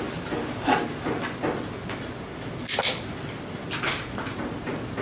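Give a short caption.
Scattered small clicks and knocks as a puppy eats from a bowl while standing in a cardboard box lid.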